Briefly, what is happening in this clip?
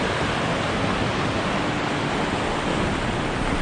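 River water rushing over a rocky, stair-stepping rapid, a steady, even rush of whitewater.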